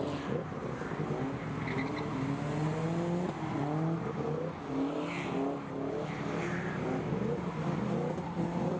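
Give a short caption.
A car drifting: its engine is revved hard, the pitch swinging up and down over and over, while the tyres squeal and skid.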